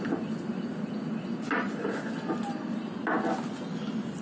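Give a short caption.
Scattered sharp clinks and knocks of hard objects being handled over a steady low hum.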